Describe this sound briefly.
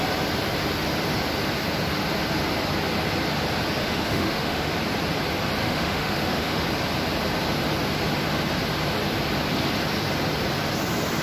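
Steady, dense din of cotton spinning-mill machinery: draw frames running, drafting sliver and coiling it into cans, with other machines in the hall behind.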